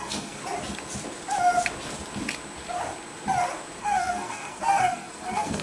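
Puppies whimpering and yipping: short, high calls about one or two a second, several of them falling in pitch.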